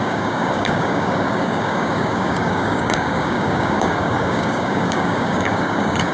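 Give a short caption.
Cat chewing a mouse: about eight short, sharp crunching clicks at irregular intervals over a faint steady hiss.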